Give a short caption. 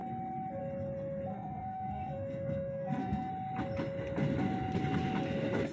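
A steady two-note alternating tone.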